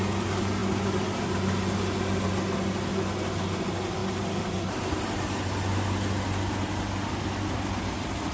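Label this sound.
combine harvester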